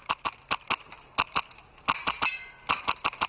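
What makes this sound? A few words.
airsoft gun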